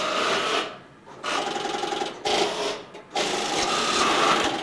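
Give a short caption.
Tesla P51 electromechanical telephone exchange at work.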